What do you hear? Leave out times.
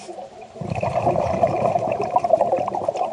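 Scuba diver breathing through a regulator underwater: a short hiss on each inhale.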